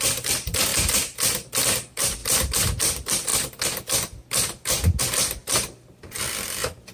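1952 Smith Corona Sterling manual typewriter being typed on: a quick run of sharp key strikes, about four or five a second, that stops about five and a half seconds in and is followed by a short rasping sound.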